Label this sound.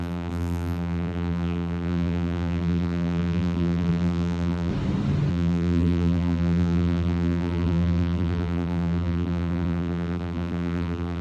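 vehicle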